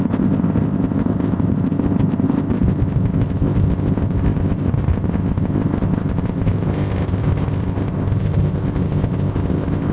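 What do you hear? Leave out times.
Distant New Year's fireworks barrage: many bangs running together into a loud, steady, unbroken rumble.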